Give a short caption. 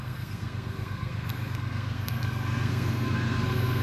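Diesel locomotive, a Union Pacific ES44AC-H leading an autorack freight train, approaching with a steady low engine drone that grows louder throughout.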